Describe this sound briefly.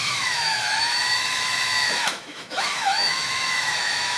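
Cordless drill with a spade bit boring through a jerry can cap held in a vise. The motor's whine dips in pitch each time the bit bites and recovers.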